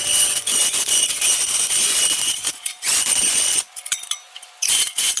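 Steel pails clanking as they are handled. After a short lull, a cordless impact driver runs a bolt tight through the pail walls in a quick run of sharp knocks.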